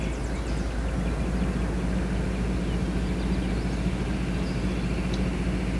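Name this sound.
songbird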